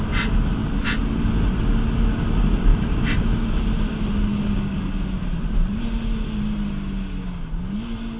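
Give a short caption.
Supercharged Toyota Celica 2ZZ-GE four-cylinder engine heard from inside the cabin at track pace.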